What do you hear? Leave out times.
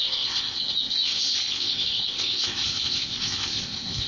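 A flock of young chicks peeping without pause, a dense chorus of short high cheeps.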